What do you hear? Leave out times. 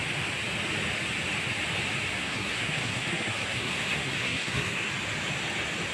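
Large waterfall plunging into a rocky pool: a steady, dense rush of falling water.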